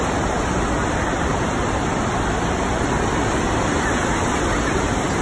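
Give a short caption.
Standing-wave surf simulator running: a steady rush of pumped water sheeting up the padded wave slope.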